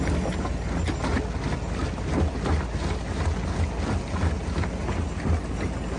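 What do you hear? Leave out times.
Stone jaw crusher running with rock being broken in its jaws.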